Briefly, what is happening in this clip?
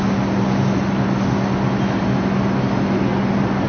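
R142 subway train standing at the platform with its doors closed, giving off a steady low electrical hum over an even wash of noise.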